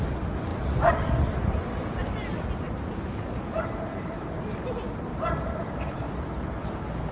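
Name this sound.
dog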